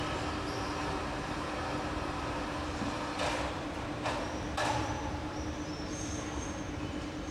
Soundscapes > Urban
Roma Rooftop EarlyMorning june2025 4
Morning (7.30AM) on the rooftop of the Swiss Institute, Roma, june 2025. Some birds : seagulls, swifts and parrots. Movements of a crane in the nearby construction site, jackhammers. General rumble of the city, distant traffic. An air conditioner until +/- 5'. Sur le toit de l'Istituto Svizzero de Rome le matin (7h30), juin 2025. Quelques mouettes, martinets, perruches. Les mouvements d'une grue, sur le site d'un chantier tout proche, ainsi que des marteaux-piqueurs. Bruit de fond de la ville et trafic distant. Ron-ron d'un climatiseur jusqu'à env.5mn.
air-conditioner, ambiance, birds, cityscape, construction, crane, crows, field-recording, istituto-svizzero, italia, Italie, jackhammer, morning, parakeet, parrot, Roma, rooftop, seagull, swift